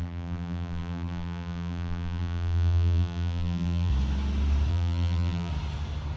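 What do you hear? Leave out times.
Blue Bird Vision school bus's Caterpillar C7 inline-six diesel pulling away and driving past, its low engine note stepping up and down several times as it moves off.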